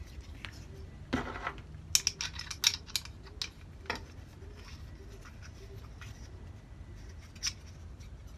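Small metal clicks and scrapes from the hexagon nut, washer and blade on the brass pivot of a sliding bevel gauge as the nut is reseated a couple of faces round to reposition the lock. There is a short scrape, then a quick cluster of sharp clicks about one and a half to three seconds in, and single clicks about three and a half seconds in and near the end.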